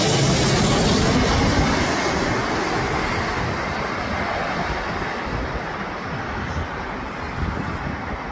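Jet noise from a Boeing 767-338ER's twin turbofan engines as the cargo jet passes low overhead on final approach. The rushing roar is loudest at first and fades steadily as the plane draws away toward the runway, the hiss dying off first and a low rumble lingering.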